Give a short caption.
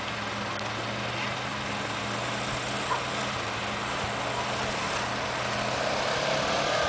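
A motor running steadily: a constant low hum under an even rushing noise.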